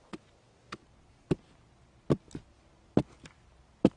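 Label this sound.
digging stick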